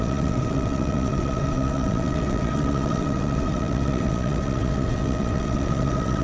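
Bell 206B JetRanger III helicopter heard from inside the cockpit, climbing out after takeoff: the Allison 250 turboshaft's steady whine, several high tones held level over the low, even drone of the rotor.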